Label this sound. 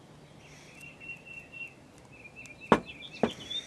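bird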